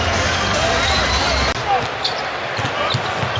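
Arena crowd noise during an NBA game, which drops suddenly at an edit about one and a half seconds in. It gives way to quieter court sounds, with a few sharp knocks of a basketball bouncing on the hardwood near the end.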